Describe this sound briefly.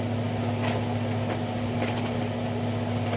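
Steady low hum of aquarium equipment, with scattered light clicks that come in small groups.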